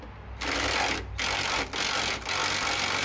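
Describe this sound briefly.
Cordless impact driver with a 10 mm socket on an extension, run in a series of spurts to back out 10 mm bolts: one long burst, a few short ones.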